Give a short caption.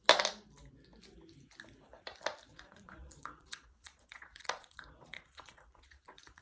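Poodle chewing a hard dog chew.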